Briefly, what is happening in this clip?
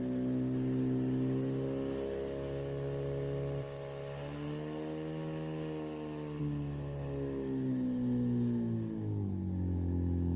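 Portable fire pump's engine running hard at high revs while it drives water through the attack hoses.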